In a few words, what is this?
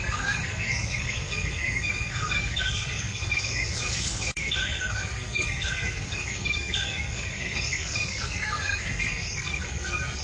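bird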